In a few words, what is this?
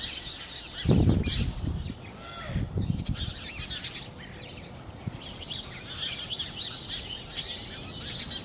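birds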